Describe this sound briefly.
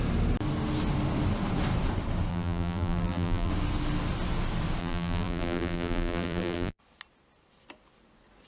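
Bus engine and transmission running under way, heard from inside the passenger cabin; the whine climbs slowly as the bus pulls away and drops suddenly at each gear change.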